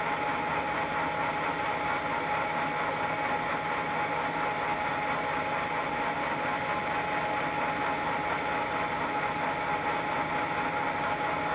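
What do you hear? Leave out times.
Wilton 2035 geared-head floor drill press running, a steady mechanical hum with a clear high tone held throughout.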